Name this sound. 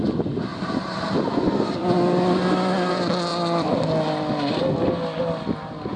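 rally car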